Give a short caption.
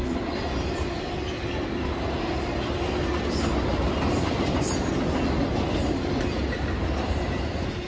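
Freight train rolling past at close range: steady rumble of wheels over the rails with scattered clicks and clatter from the cars.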